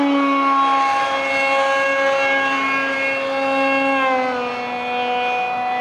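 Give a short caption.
Motor and propeller of a radio-controlled foam Alpha Jet park jet whining steadily in flight. The pitch wavers.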